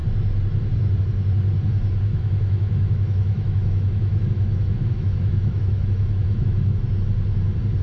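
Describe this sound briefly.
Steady cockpit noise of a Cessna Citation Mustang's two Pratt & Whitney PW615F turbofans running at low power while the jet taxis, a deep even hum that does not change.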